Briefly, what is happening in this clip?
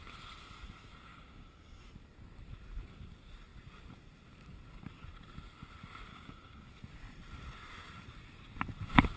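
Skis sliding over packed snow, an uneven swishing hiss that swells and fades, with wind on the microphone.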